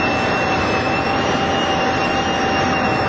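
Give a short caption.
Jet engine running steadily in flight: a loud, even rush with a high whine that slowly wavers in pitch.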